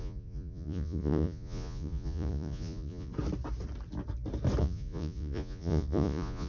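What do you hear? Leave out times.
Cardboard shipping box being handled and opened by hand: irregular knocks, scrapes and rustles of cardboard flaps, with some tearing and crinkling.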